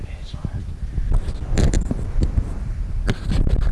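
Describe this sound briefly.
Handling noise from a camera being moved about: heavy low rumbling and rustling against the microphone, with a man whispering.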